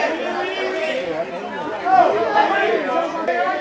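Several voices talking and calling out over one another: photographers shouting for a pose.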